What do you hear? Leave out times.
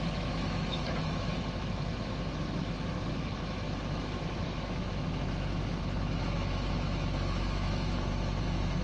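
A heavy machine's diesel engine running steadily.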